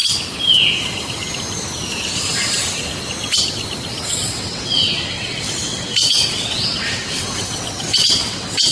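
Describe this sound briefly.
Small birds chirping.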